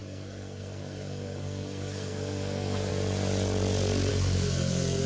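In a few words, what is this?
engine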